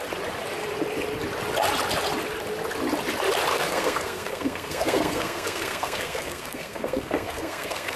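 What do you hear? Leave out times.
Choppy lake water lapping and sloshing against a concrete dam wall and bank rocks.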